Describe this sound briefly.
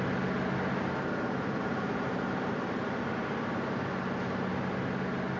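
Body shell of a high-speed train's nose section shaken by exciters, giving a loud steady hum with a dense rattling noise: the shell is resonating at its 17 Hz resonant frequency, as designed.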